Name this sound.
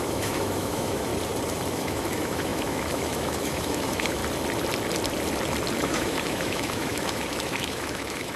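boiling water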